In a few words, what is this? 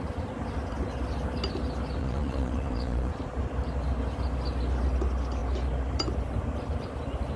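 machine rumble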